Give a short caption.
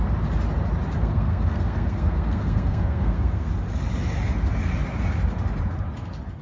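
Bus engine and road noise heard from inside the cabin, a steady low drone.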